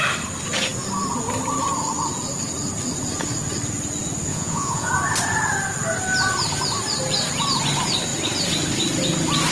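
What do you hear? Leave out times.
Wild birds calling outdoors.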